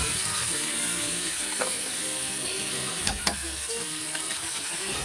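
Chicken and chayote sizzling in a metal pot as they are stirred, a steady hiss of frying. The stirring utensil knocks against the pot with two sharp clinks about three seconds in.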